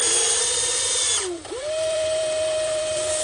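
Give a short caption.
A Huina RC excavator's electric motors and gearboxes whine as it works its boom, arm and bucket. Each movement is a steady whine that rises in pitch as it starts and sags as it stops, changing note from one movement to the next, with brief pauses between.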